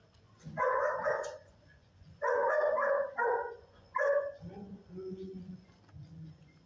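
Dog barking in a shelter kennel: short runs of loud barks, two or three, then three or four, then a single bark, followed by fainter, lower-pitched sounds.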